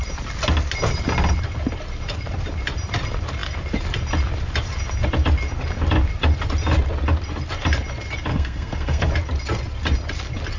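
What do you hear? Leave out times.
A pair of driving horses clopping along in harness, with irregular knocks and rattles from the rig they pull over a steady low rumble.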